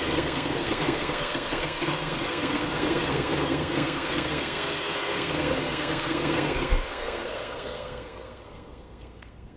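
Electric hand mixer running at speed, beating butter, sugar and extract in a glass bowl. About six and a half seconds in it stops and the sound dies away.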